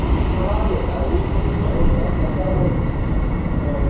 The Tram Station at Prestwich, Manchester.
Manchester UK, 29 October 2008